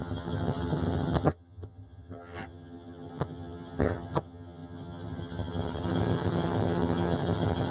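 Steady low engine rumble with a few sharp clicks and knocks, most of them between about one and four and a half seconds in. The rumble slowly grows louder toward the end.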